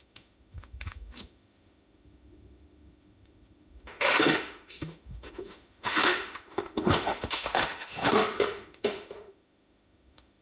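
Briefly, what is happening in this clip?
Hard plastic toy cases and packaging handled close up.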